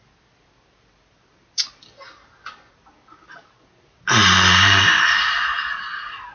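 A man's few short puffs of breath, then a long, loud sigh that starts voiced and fades out into breath: an exasperated reaction to a dark joke.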